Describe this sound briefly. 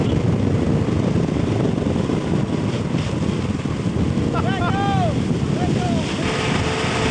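Boat engine running at towing speed under a loud rush of wind and water spray.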